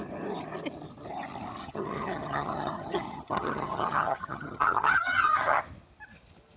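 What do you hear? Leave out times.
Two dogs growling at each other in rough play over a ball toy, with a few sharp barks.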